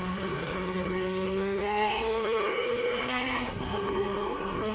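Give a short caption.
Onboard sound of a motorcycle engine, its note rising under acceleration and falling as it slows for bends.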